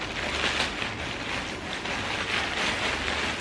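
Plastic poly mailer bag crinkling and rustling continuously as it is pulled open and handled, with many small crackles.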